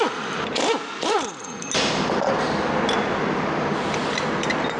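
Metal engine parts being worked by hand: a few short creaks and squeaks in the first second and a half, then scattered light clicks, over steady shop background noise.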